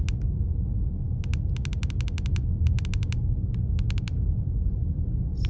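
Keypad buttons of a Baofeng UV-5R handheld radio clicking as they are pressed during front-panel programming: a few single clicks, then quick runs of several presses in the middle, over a steady low rumble.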